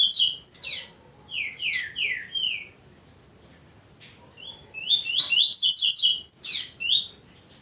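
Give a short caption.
Male double-collared seedeater (coleiro) singing two bouts of rapid, high, sweeping notes.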